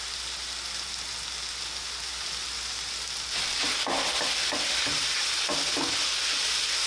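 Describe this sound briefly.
Tofu, onions, mushrooms and bell peppers sizzling in oil in a nonstick frying pan.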